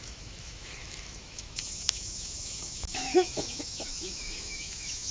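Steady high-pitched drone of insects, which the speaker calls a loud 'kirr kirr' kirkira. It sets in about one and a half seconds in, with a short faint vocal sound near the middle.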